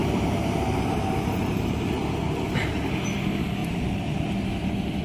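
John Deere 5405 tractor's common-rail diesel engine running steadily under load as it pulls a rotavator through a flooded paddy field.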